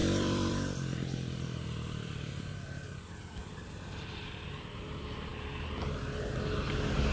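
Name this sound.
truck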